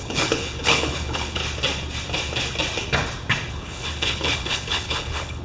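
Hand trigger spray bottle squirting soapy water onto a wheelbarrow's pneumatic tire in quick repeated squirts, a few a second, to find where air is leaking from it.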